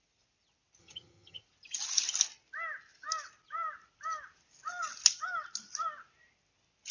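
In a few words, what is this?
crow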